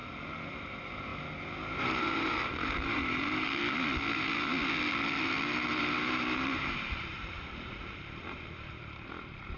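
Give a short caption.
Motocross bikes idling and blipping their throttles at the starting gate.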